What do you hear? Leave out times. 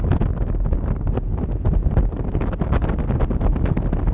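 Wind buffeting the microphone of an open-top Mazda MX-5 driven at speed, over a low rumble from the car and road. The buffeting is loud and steady, with frequent crackles.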